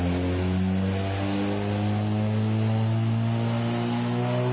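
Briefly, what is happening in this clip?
1982 Mazda RX-7's 13B Turbo II rotary engine running on a chassis dyno under load.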